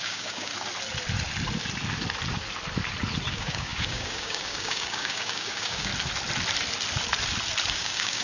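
Garden fountain's jets splashing steadily into its stone basin. Low, gusty rumbles come in from about a second in.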